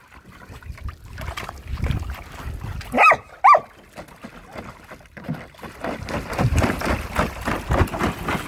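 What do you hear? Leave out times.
Dog barking in short bursts during play: single barks and quick runs.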